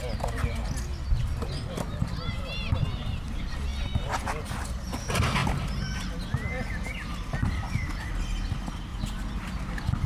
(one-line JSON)
{"title": "Maribor, Kamniska ulica - basketball field", "date": "2012-05-30 19:55:00", "description": "soccer and basketball fields near Maribor stadium, youngsters are playing basketball, nice sound of sports shoes on the wet ground.\n(SD702 DPA4060)", "latitude": "46.57", "longitude": "15.64", "altitude": "278", "timezone": "Europe/Ljubljana"}